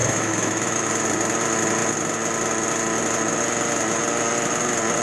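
Zenoah two-stroke gas RC boat engine jumping up from idle and holding a steady high speed, running evenly.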